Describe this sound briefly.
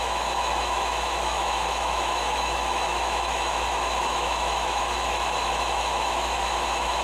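Steady, unchanging whir of an electric motor with rushing air.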